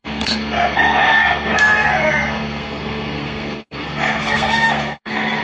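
A long, pitched animal call starting about half a second in and lasting about two seconds, then shorter calls, over a steady low hum. The sound drops out briefly three times.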